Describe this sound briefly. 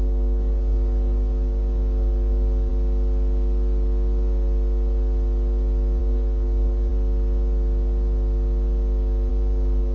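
Steady electrical mains hum: a low drone with a stack of higher overtones, unchanging, with nothing else on the track.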